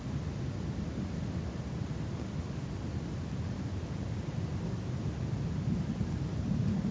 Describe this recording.
heavy wind makes a ship move which causes the rope tied to it to rub against the metal pillar. recorded with two akg 411p contact microphones on the pillar.